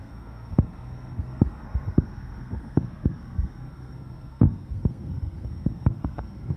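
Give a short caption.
Aerial fireworks shells bursting, an irregular string of booms and sharp cracks.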